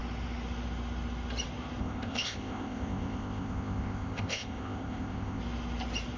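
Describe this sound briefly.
Hydraulic excavator carrying a vibratory pile driver, running with a steady low drone and a constant mid-pitched hum.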